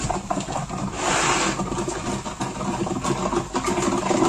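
Salt poured into a plastic bucket of brine cheese, a short hiss about a second in. Then plastic rustling and small clicks as the bucket is handled and covered.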